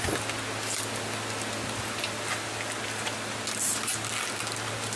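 A few light clicks and rustles from a metal spring snap link being handled, with a small cluster of them near the end, over a steady low hum.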